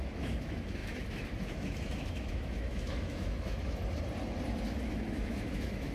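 Freight train ballast hopper wagons rolling past: a steady rumble of steel wheels on the rails, with occasional clicks.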